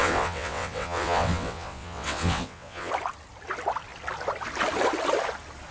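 Shallow water lapping along a rocky shore, with wind rumbling on the microphone. About two and a half seconds in it cuts abruptly to a quieter, thinner water sound, then cuts back just before the end.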